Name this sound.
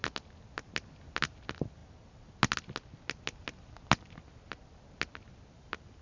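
firework fountain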